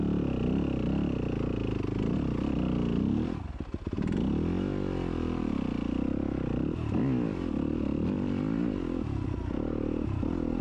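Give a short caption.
Yamaha YZ250FX dirt bike's single-cylinder four-stroke engine revving up and down with repeated throttle changes while riding a trail.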